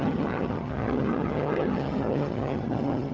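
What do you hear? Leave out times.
Fighter jet flying past low.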